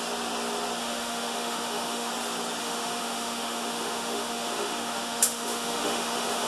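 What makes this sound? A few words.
electrical hum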